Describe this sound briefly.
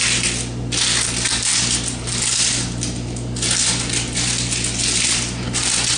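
Plastic ice pop wrapper crinkling and crackling in irregular bursts as it is handled and worked open.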